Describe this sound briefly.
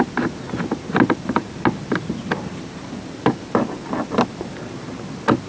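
Irregular light clicks and taps of a screwdriver and screws being handled against the hard plastic deck of a kayak.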